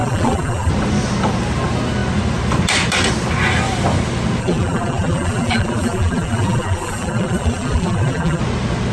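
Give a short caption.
Wood lathe running with a steady low hum and a few light knocks.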